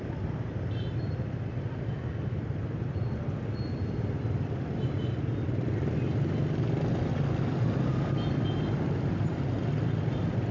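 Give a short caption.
Steady street traffic noise of engines and rumble.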